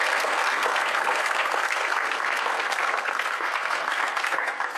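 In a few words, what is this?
applause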